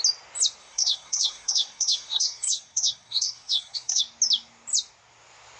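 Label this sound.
saffron finch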